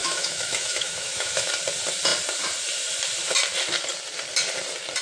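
A metal spoon scraping and clinking against the inside of a Pigeon pressure cooker as chopped carrot, sweet potato, tomato and garlic are tipped in and stirred, with sharp knocks about three and a half and four and a half seconds in. A steady hiss runs underneath.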